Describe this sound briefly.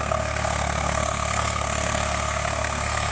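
Eicher 485 tractor's diesel engine running steadily under load while driving a rotavator through a flooded paddy field, puddling the soil for rice planting.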